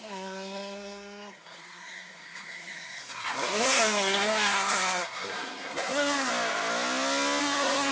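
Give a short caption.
Rally cars, among them a Ford Escort Mk2, driven hard one after another. Their engines rev high, the pitch climbing through the gears and dropping at each shift or lift-off.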